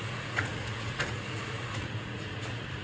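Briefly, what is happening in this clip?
Epson P405 DTF printer printing onto film: the print-head carriage sweeps back and forth.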